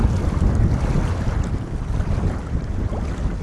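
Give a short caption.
Wind buffeting the microphone: a low rumble that swells and dips with the gusts.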